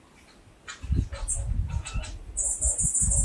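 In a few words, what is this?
bird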